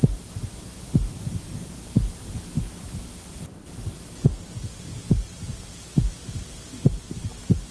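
Heart sounds heard through a stethoscope, from a patient with constrictive pericarditis: low thuds about once a second, each cycle carrying an early diastolic pericardial knock, a filling sound just after the second heart sound. A low steady hum runs underneath.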